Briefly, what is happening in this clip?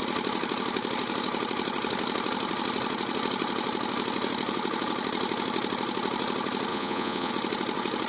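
Single-cylinder stationary diesel engine running at a steady speed, its rocker cover off so the valve rockers are exposed.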